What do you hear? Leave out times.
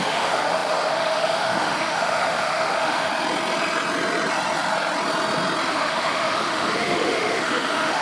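Handheld gas torch burning steadily as it chars the inner edge of a walnut slab.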